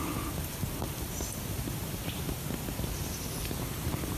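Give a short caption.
Outdoor ambience picked up by a phone microphone: a steady low rumble of wind and handling noise, with small birds chirping here and there and a few sharp clicks.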